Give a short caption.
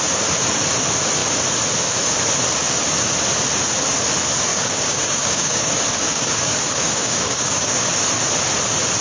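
Waterfall pouring over rocks into a pool: a steady, loud rush of falling water with a bright hiss.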